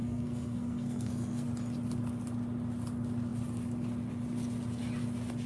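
A steady low hum runs throughout, under faint scattered clicks and rustles as a hand strokes a rabbit's fur in the grass.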